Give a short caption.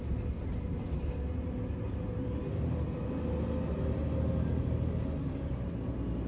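City bus driving, heard from inside: a steady engine and road rumble.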